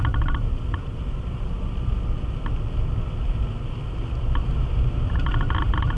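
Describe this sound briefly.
Car driving on a wet road, heard inside the cabin: a steady low rumble of engine and tyres, with runs of light rattling clicks through much of it.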